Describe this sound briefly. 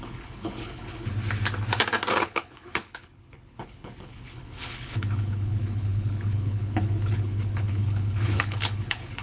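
Kitchen handling sounds: a plastic measuring cup set down on a glass-top induction cooktop and the plastic lid of an egg carton clicking and crackling.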